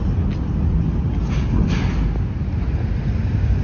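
Steady low rumble of city road traffic, with no distinct events standing out.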